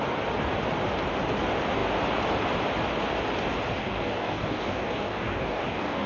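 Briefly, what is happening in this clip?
Surf breaking and washing up onto a sandy beach: a steady, even rush of water noise.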